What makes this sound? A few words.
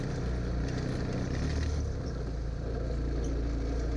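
ATV engine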